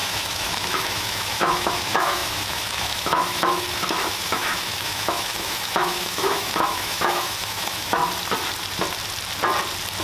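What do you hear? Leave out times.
Ground beef, red onions and chicken sizzling steadily on a hot flat-top griddle.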